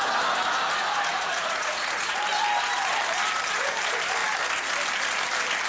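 Studio audience breaking into applause all at once and keeping it up steadily, with a few voices cheering through it, in reaction to a joke.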